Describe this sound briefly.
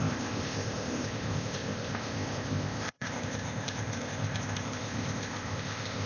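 Semolina halwa frying in desi ghee in a nonstick pan: a steady low sizzle, with a wooden spatula scraping and tapping against the pan as it is stirred.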